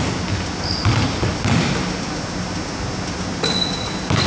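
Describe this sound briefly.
A basketball bounces several times on a hardwood gym floor after a three-point shot, each thud echoing in the hall. Sneaker squeaks are heard a few times.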